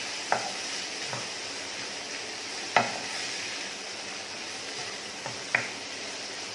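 Chopped onion, capsicum and tomato sizzling steadily in butter in a non-stick kadhai as a wooden spatula stirs them, the spatula knocking against the pan three times, loudest about halfway through.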